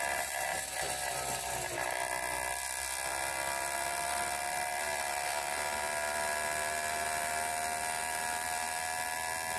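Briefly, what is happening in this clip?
80cc two-stroke bicycle engine kit running while the bike is ridden along.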